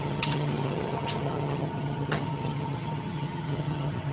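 Three sharp clicks about a second apart as tools and bolts are handled on a scooter's aluminium final-drive casing, over a steady low hum.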